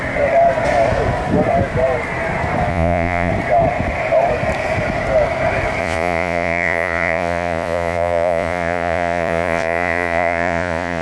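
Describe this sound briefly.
Another amateur station's voice coming back through the FO-29 satellite, heard from a Yaesu FT-817ND transceiver: thin, narrow single-sideband speech over steady receiver hiss.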